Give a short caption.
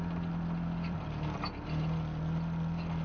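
Off-road vehicle's engine running with a steady drone while driving over a bumpy dirt trail, with scattered knocks and rattles from the bumps.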